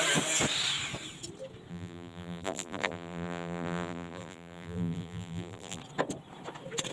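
A handheld power tool working on a stainless-steel tube frame, running for about the first second and then stopping. It is followed by a few scattered light clicks and knocks of metal being handled.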